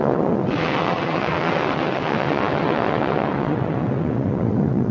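A volcano's explosive eruption: a sudden blast under a second in, over a continuous deep rumble, its roar dying away over the next few seconds.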